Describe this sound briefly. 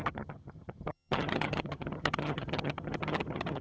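Wind noise rushing over the microphone of a camera carried along at cycling speed, steady and loud, broken by two abrupt cuts.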